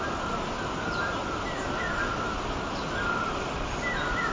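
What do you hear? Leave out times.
Birds calling over a steady background hiss. Short chirps run throughout, with occasional thin high notes.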